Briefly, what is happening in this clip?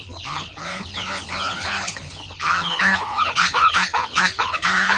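A flock of chickens clucking and calling while they feed.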